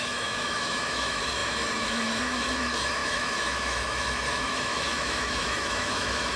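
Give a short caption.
Electric heat gun blowing, drying fresh paint on a custom-painted slide sandal.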